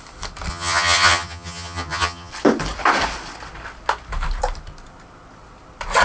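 Crinkling of plastic pack wrappers and trading-card boxes being handled, in short rustling bursts with a few soft knocks as boxes are moved on the table.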